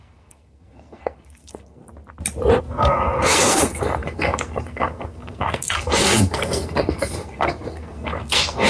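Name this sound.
noodle slurping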